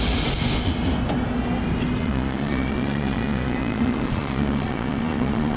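Steady engine hum, with a faint whine rising slowly in the middle.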